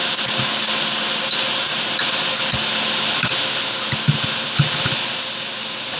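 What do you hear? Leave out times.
Computer keyboard being typed on: irregular runs of faint keystroke clicks with short pauses between them.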